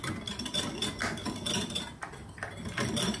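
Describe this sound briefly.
Small wire whisk beating a wet chili-spice paste in a ceramic bowl.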